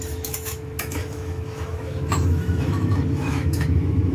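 Steel ladle clinking and scraping against an aluminium pot as coconut milk is stirred into a hot agar mixture: several sharp taps over the steady low rumble of the gas burner.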